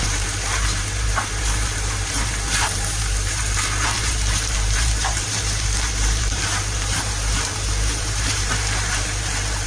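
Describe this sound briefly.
Noodles, vegetables and shrimp sizzling in a hot wok as they are stir-fried. Frequent short clicks and scrapes of the spatula against the pan run through it.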